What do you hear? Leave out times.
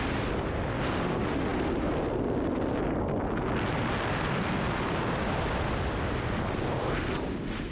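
Freefall wind blasting over a skydiver's camera microphone, a loud steady rush.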